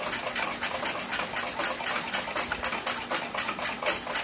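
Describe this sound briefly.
A clock ticking steadily at a fast, even rate.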